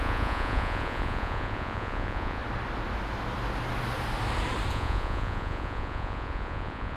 cologne, deutz, opladener str, durchfahrt an lanxess arena
fahrzeugtunnel an und unter der neu benannten kölner arena, morgens, zwei ampelphasen
soundmap nrw: social ambiences/ listen to the people - in & outdoor nearfield recordings
29 December 2008, ~22:00